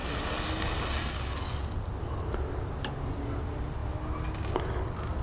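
A hot flat-top griddle hissing in a sizzle that swells for about two seconds and then settles lower. A few light clicks sound midway as tomato slices are handled and laid onto the sandwich.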